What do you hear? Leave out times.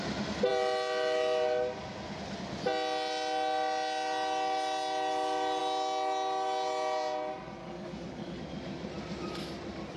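BNSF GE diesel locomotive's air horn sounding the long-long-short-long grade-crossing signal, a chord of several tones. After the last blast, freight cars roll past with their wheels clicking over the rail joints.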